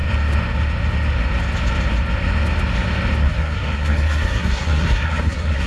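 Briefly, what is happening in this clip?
Snowmobile engine running steadily under way, loud and even with a low drone and scattered clicks.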